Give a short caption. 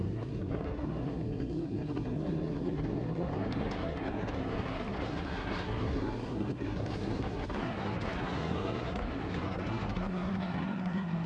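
KTM 1290 Super Duke's V-twin engine, on a titanium Akrapovič full exhaust, revving up and down as the bike accelerates and backs off through a run of bends. Wind rushes over the microphone.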